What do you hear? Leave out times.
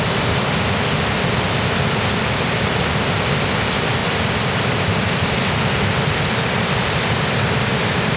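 Waterfall in full flow crashing down granite rock into the pool below: a steady, loud rush of white water.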